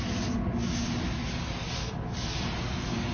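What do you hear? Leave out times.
Hose-fed spray gun on a 3M Scotch-Weld pressurised adhesive cylinder spraying contact adhesive with a lot of force.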